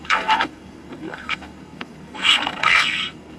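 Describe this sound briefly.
See 'n Say toy's small plastic record turned by hand under its needle and diaphragm, playing uneven snatches of the recorded animal sounds and voice.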